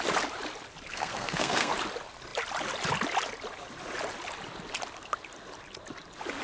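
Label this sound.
lake waves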